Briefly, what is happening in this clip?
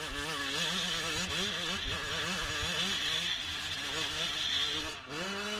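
Yamaha YZ 125 two-stroke motocross engine revving up and down as the bike is ridden over a rough track, heard from the rider's helmet with wind noise.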